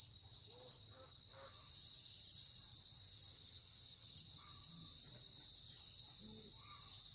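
Steady, high-pitched chorus of insects, an unbroken shrill drone.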